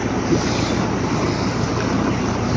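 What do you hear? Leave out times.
Steady rush of muddy floodwater running fast through a rain-swollen storm-water canal and over the street, fairly faint.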